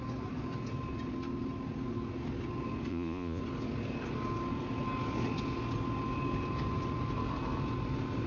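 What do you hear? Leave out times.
Asphalt mixing plant machinery running: a loud, steady mechanical noise with several steady humming tones.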